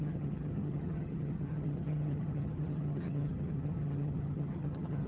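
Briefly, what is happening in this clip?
Steady in-flight cabin noise of an Airbus A320: a constant low hum over an even rush of air.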